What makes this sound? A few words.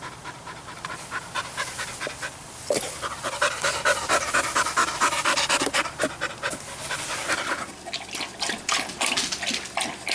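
dog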